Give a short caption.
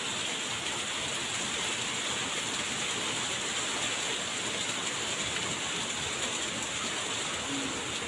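Heavy rain falling steadily and splashing onto a wet, flooded paved floor.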